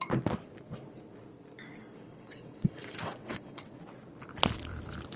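Scattered knocks, clicks and scrapes from handling a vintage Kenmore sewing machine as it is tipped onto its side, with the loudest knocks near the end.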